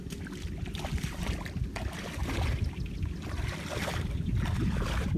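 Wind buffeting the microphone as a steady low rumble, with a few brief rustling or splashing noises a little after halfway.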